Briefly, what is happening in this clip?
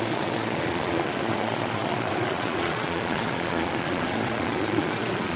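Steady rushing of running water, even and unbroken.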